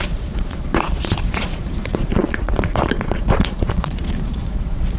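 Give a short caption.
A person biting and chewing a red food item, with many short, irregular clicks and smacks of mouth and food.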